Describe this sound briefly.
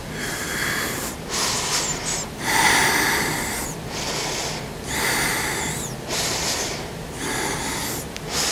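A person breathing slowly in and out, faint.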